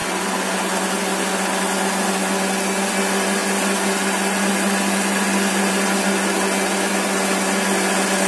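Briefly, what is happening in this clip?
A series of light clicks and knocks as green chillies are dropped into a steel mixer-grinder jar.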